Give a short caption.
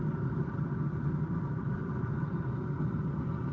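A motor runs steadily with an even low drone that does not change.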